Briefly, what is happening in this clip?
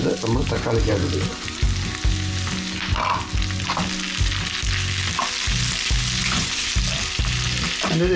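Wooden spatula stirring and scraping onions, chillies, cashews and potato pieces sizzling in oil in a non-stick pan.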